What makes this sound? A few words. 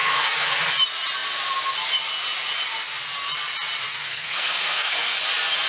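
power tool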